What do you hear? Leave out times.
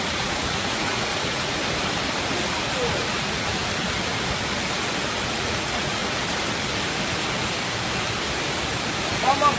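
Steady rush of flowing water.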